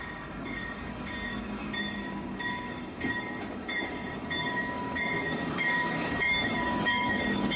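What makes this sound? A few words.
diesel locomotive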